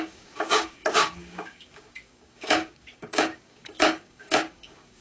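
Knife chopping garlic on a plastic cutting board: about seven sharp knocks of the blade on the board, unevenly spaced, with a pause of about a second near the middle.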